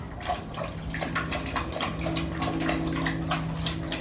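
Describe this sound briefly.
Dogs eating and lapping from metal bowls: irregular wet lapping and small clinks against the bowls. A steady low hum runs underneath for much of the time.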